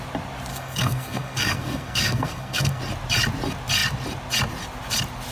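A small hand plane, a reproduction Stanley No. 1, taking shavings off a wooden half-hull model in about ten short strokes.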